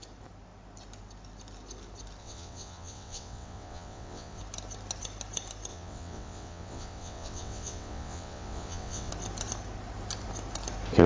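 Hairdressing scissors snipping through hair held on a comb, a run of many small crisp snips that come thicker in the second half, over a low steady room hum.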